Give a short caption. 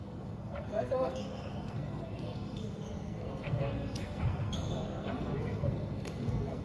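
Badminton rackets striking a shuttlecock during a doubles rally.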